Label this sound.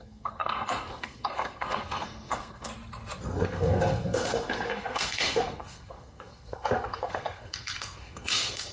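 ratchet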